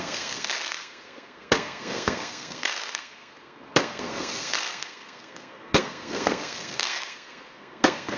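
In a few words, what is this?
firework cake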